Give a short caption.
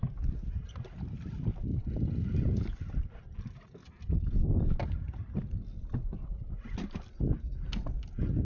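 Wind buffeting the camera microphone on an open boat deck, an uneven low rumble that gusts and drops away, with scattered light clicks and knocks.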